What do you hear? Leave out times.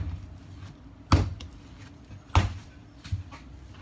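Bread dough being kneaded by hand on a plastic cutting board.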